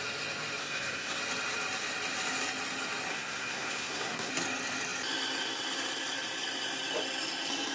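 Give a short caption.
A power tool working wood.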